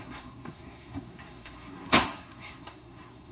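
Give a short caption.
Plastic refrigerator drawers, door bins and bagged food being handled and moved: a string of clacks and knocks.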